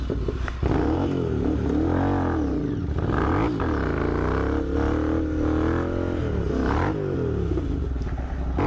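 Motorcycle engine revving hard. It comes in loud about half a second in, and its revs climb and drop over and over.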